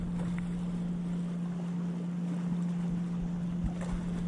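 Wind buffeting the microphone over gently lapping lake water, with a steady low hum throughout and a few faint ticks.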